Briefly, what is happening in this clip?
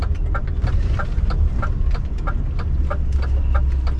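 DAF truck cab interior: the diesel engine and road noise give a steady low rumble, with scattered knocks from the patched road surface.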